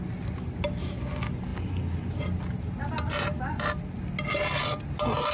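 A metal spatula scraping prawns and thick sambal out of a pan onto a plate, in a few short scrapes with sharp clinks of metal on the pan near the end, over a steady low hum.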